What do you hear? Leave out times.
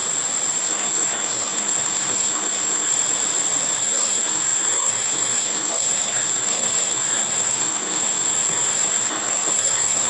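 Steady, high-pitched insect drone, one unbroken whine over a faint hiss.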